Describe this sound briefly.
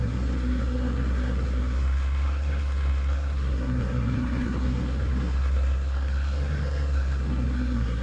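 Hägglunds Bv206 tracked carrier driving through mud and water, its engine running steadily with a note that wavers up and down.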